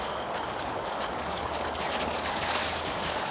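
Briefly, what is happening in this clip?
Welsh ponies' hooves clip-clopping, a run of irregular knocks.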